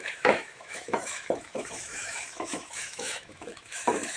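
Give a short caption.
Pork pieces sizzling in a frying pan while a wooden spatula stirs them, with repeated scrapes and knocks against the pan.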